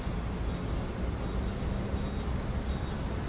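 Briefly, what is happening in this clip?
Steady outdoor background rumble.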